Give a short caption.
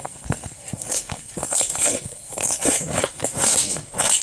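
Close-up chewing of dressed salad: crisp, wet crunches of lettuce and cucumber in a steady rhythm of bites, picked up by in-ear binaural microphones.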